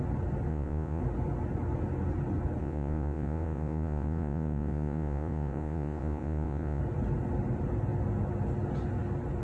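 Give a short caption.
Steady low machine hum with several faint steady tones over a light hiss: room and equipment noise.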